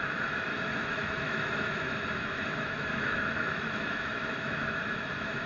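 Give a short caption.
Motorcycle engine running at a steady cruising speed, with wind rushing over the helmet-mounted microphone.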